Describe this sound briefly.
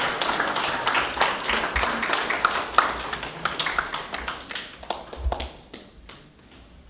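An audience claps.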